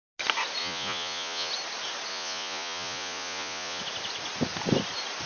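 Rustling and a few soft thuds from a horse moving in long grass, most of them near the end, over a faint outdoor background with short high chirps. The sound cuts out completely for a moment just after the start.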